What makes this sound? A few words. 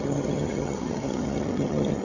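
boat motor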